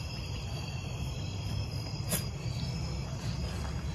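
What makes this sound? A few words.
goat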